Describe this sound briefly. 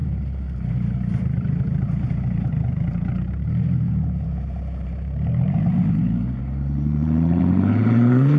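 Jeep Wrangler TJ engine running off-road, heard from outside as it works along the trail.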